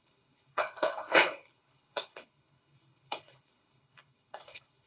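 Metal kitchenware clattering: a stainless-steel colander knocking against a steel mixing bowl as it is emptied, a quick run of clanks about half a second in, then a spoon clinking against the bowl a handful of times while stirring a thick yogurt mix.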